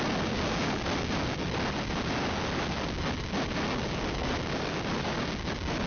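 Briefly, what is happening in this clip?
Loud, constant wind buffeting the microphone of an onboard camera on a racing sailboat under sail, mixed with water rushing past the hull.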